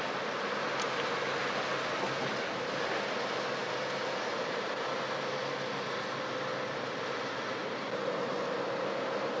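Steady running noise from inside a moving vehicle, an even rush with a constant hum and no break.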